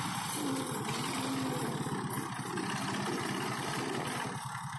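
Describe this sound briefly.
Massey Ferguson tractor's diesel engine running steadily.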